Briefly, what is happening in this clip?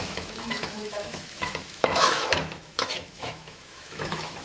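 A metal spatula repeatedly scraping and clinking against a wok while noodles and kale are stir-fried, with the food sizzling in the hot pan. The scrapes come in quick, irregular strokes.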